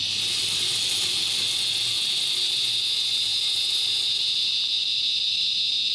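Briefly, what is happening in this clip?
Dense chorus of insects in the woods at dusk, a steady high-pitched buzz with no break.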